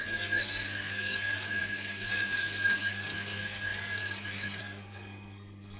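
Small altar bells ringing continuously at the elevation of the host, marking the consecration, then dying away about five seconds in.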